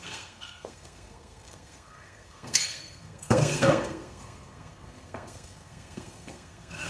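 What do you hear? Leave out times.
A wooden chair pulled out and scraped across a hard floor as a man sits down at a table. There are four separate knocks and scrapes.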